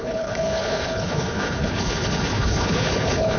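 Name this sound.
steam whistle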